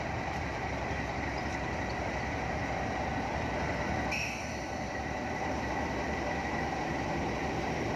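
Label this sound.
diesel locomotive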